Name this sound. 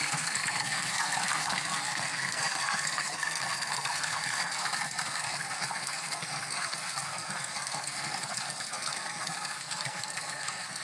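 spring water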